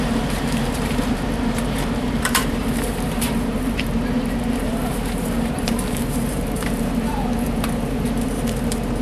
In the fishing port, Traffic Sound
Zoom H2n MS +XY